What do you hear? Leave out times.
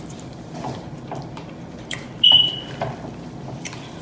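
Close-up chewing with scattered wet mouth smacks.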